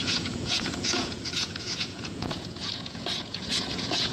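A spoon stirring gram flour and water into a thick batter in a bowl: irregular soft scrapes and clicks of the spoon against the bowl, with wet squishing as the lumpy flour is worked in.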